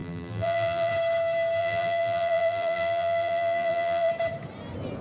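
Miniature steam locomotive's whistle blowing one long steady blast of about four seconds, over the low rumble of the passing train.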